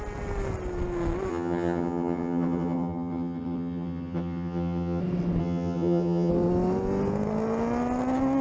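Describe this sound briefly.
Superbike engine at racing speed heard from onboard, its note climbing and falling in long sweeps as the rider accelerates, shifts and rolls off for corners.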